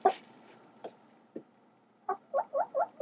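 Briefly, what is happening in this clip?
Domestic hens cackling.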